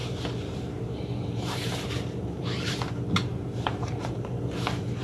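A large paper cover sheet rustling and sliding in several short swishes as hands smooth it flat over a transfer on a heat press, with a few light taps. A steady low hum runs underneath.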